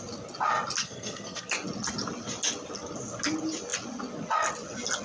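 Close-miked eating sounds: chewing grilled skewered street food, with wet mouth clicks and a couple of short louder mouth sounds, about half a second in and near the end.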